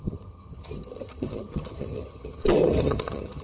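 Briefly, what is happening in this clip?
Footsteps with scattered knocks, crunches and clicks of a person moving through a debris-strewn room.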